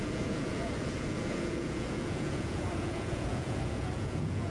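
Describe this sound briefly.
Inside a NABI 416.15 transit bus under way: steady engine and road noise.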